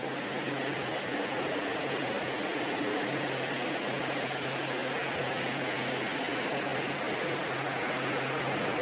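Steady rushing noise with a faint, constant low hum underneath, unchanging throughout.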